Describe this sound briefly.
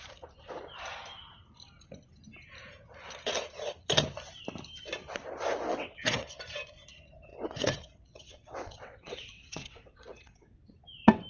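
A bhetki (barramundi) being scaled and cut on a bonti, a curved fixed blade: clusters of quick, crisp rasping and crunching strokes as scales and flesh are worked against the blade.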